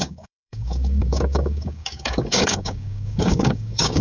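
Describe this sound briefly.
Steel bicycle frame, fork and handlebars being handled and set down on a wooden plank table: irregular metallic clinks, knocks and rattles.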